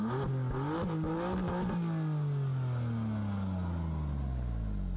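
BMW M3's 3.0-litre twin-turbo straight-six sounding through its quad exhaust: the revs rise and blip up and down, then the note falls steadily over the last three seconds.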